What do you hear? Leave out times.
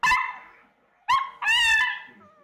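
Puppy barking.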